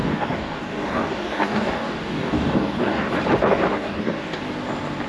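SUV driving up a rough dirt road: a steady rumble with tyres crackling and popping over loose dirt and stones, loudest about three seconds in.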